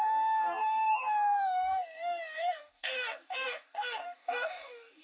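A loud, drawn-out high-pitched wail held for about two seconds, wavering as it ends, followed by a series of short wailing cries that fall in pitch.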